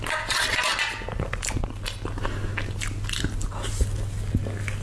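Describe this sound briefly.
Close-miked biting and chewing of soft sponge cakes with a green cream filling, a dense run of short mouth clicks and smacks. A steady low hum runs underneath.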